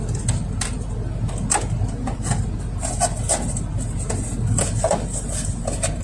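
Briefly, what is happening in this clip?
Scattered clicks and crinkles of plastic food packaging being handled and closed up after a meal.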